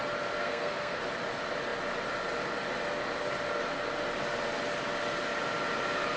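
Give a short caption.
Running noise of a Sendai Subway 1000N-series train heard from inside the car: a steady rumble of wheels on rail under the whine of the traction motors.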